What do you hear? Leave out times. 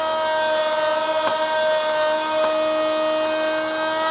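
Table-mounted router starting up, its whine rising to a steady pitch.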